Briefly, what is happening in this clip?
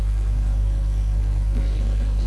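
Steady low electrical hum on the chamber's sound feed.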